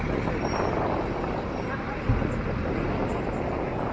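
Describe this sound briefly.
City street ambience.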